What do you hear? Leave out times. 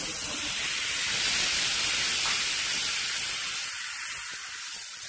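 Chopped tomatoes hitting hot oil and onions in a frying pan and sizzling.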